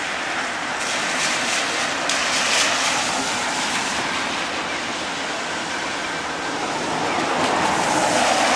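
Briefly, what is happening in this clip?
Steady hiss of rain and wet street noise.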